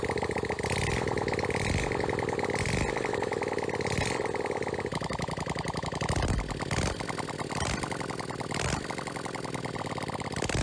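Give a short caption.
A home-made 60-degree V-twin minibike engine with open exhaust ports and no pipes.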